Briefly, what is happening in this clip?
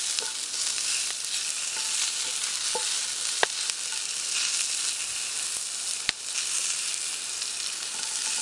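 Mushrooms and vegetables frying in a creamy sauce in a metal frying pan over a campfire, sizzling steadily while a wooden spatula stirs and scrapes through the pan, with scattered sharp clicks throughout.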